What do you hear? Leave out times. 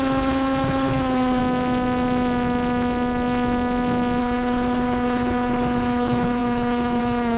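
Electric brushless outrunner motor and APC propeller of an MSComposit Swift II flying wing, with a steady, pitched whine.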